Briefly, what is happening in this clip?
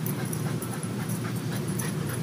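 Pit bull puppy panting quietly, with scattered light clicks and knocks.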